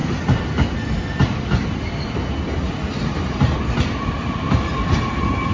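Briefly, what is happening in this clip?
JR East E531 series AC/DC electric multiple unit rolling past, with a low rumble and wheels clacking over rail joints.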